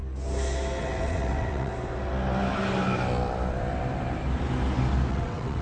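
Car engine accelerating and driving at speed, a rush of road noise swelling from about half a second in and loudest around three seconds, over a steady low hum.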